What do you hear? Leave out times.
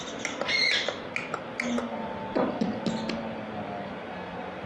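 Indian ringneck parakeet calling and chattering: a string of short chirps with several loud drawn-out calls that fall in pitch, bunched in three bouts, the last a cluster of calls. A few sharp clicks come in between.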